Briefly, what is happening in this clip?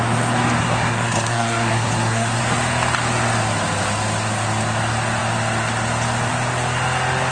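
Timberjack 225 skidder's diesel engine pulling hard under load as it drags a felled tree, at a steady pitch after revving up. Its sound slowly fades as the machine moves away.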